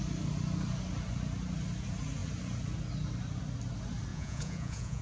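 An engine running steadily, a low even hum with a steady hiss over it.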